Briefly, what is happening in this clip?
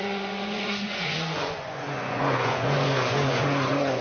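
Mini Cooper JCW race car's turbocharged four-cylinder engine pulling hard uphill under full throttle, its pitch climbing slowly through long gears with sudden breaks at the shifts. It grows louder as the car nears.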